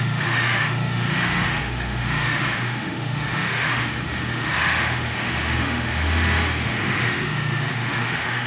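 Stepper motors of a homemade CNC plasma table driving the gantry, a steady low hum that jumps to a new pitch every second or two as the moves change.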